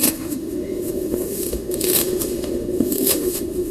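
Kitchen scissors snipping a bunch of fresh dill into a bowl: a few separate crisp snips about a second apart, over a faint steady hum.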